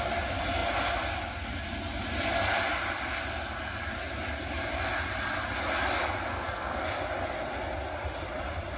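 Boeing 787 twin jet engines at takeoff thrust during the takeoff roll: a loud, continuous rushing jet noise that swells and eases slightly a few times. Wind buffets the microphone, adding a ragged low rumble.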